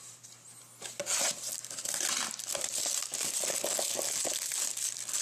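Plastic shrink-wrap being torn and crumpled off a sealed cardboard box, a dense crinkling and crackling that starts about half a second in.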